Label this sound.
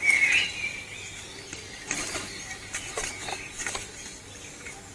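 bird wings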